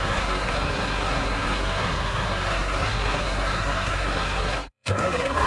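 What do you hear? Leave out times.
Truck engine idling steadily at an even pitch.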